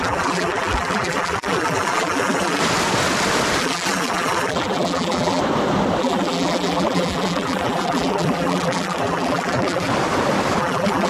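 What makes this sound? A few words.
stream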